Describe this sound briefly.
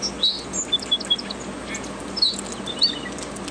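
A songbird singing, out of sight.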